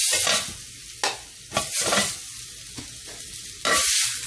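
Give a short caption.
Grilled pineapple spears sizzling in a hot cast-iron grill pan as metal tongs lift them out, with about half a dozen sharp clicks and scrapes of the tongs against the pan and a metal sheet tray.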